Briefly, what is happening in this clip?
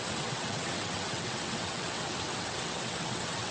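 Rushing water of river rapids and a waterfall, a steady, even wash of noise.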